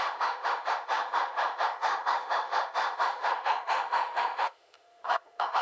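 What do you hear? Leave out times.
Model steam-locomotive chuffing from a sound decoder, played through tiny 20 mm high-bass speakers.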